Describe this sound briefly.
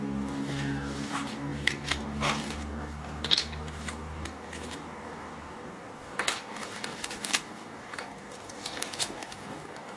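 Plastic and foil packaging crinkling and clicking as fingers peel the foil seal off a Kinder Joy egg's plastic shell and handle a small plastic toy wrapper, in irregular short crackles.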